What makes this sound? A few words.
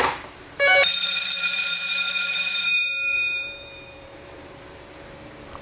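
fire bell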